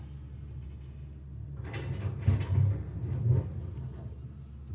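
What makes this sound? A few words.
plastic box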